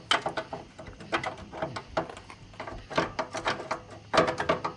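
Irregular metal clicks and clinks, some in quick little runs, from hand-working a bolt into the steel engine mount bracket.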